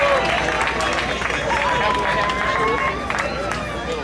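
Audience clapping, with voices talking and calling out over it, including one long drawn-out call in the middle.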